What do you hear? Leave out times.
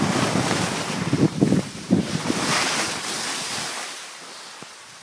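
Wind buffeting the microphone and skis hissing and scraping over snow during a downhill ski run.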